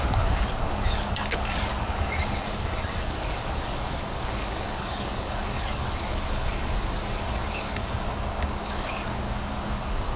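Open-air lake ambience: low wind rumble and a faint steady low hum, with faint scattered bird chirps. Two sharp clicks come about half a second in, from the spinning reel just after the cast.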